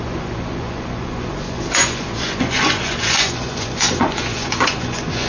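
A pen and a small slip of paper being handled on a tabletop: after a quiet start, a sharp click about one and a half seconds in, then a series of smaller clicks and crinkles as the paper is folded.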